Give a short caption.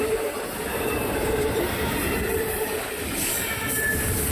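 Double-stack intermodal freight cars rolling steadily past at close range: a continuous heavy rumble of steel wheels on rail, with clicking over rail joints and intermittent high wheel squeal.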